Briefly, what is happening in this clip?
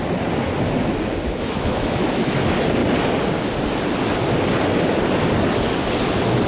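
Rough surf churning and breaking against jetty rocks in swells, with wind buffeting the microphone.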